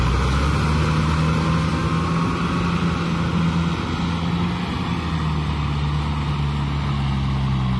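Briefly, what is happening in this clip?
Kubota tractor's diesel engine running under load as its rotavator churns a flooded rice paddy; the engine note sags and recovers a couple of times.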